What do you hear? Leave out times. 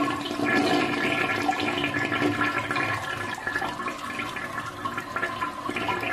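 Toilet flushing.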